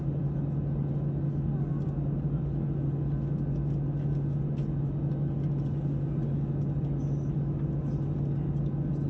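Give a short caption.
Airbus A320-200 jet engines running steadily, heard inside the passenger cabin as an even drone with a deep hum and a fainter steady tone above it.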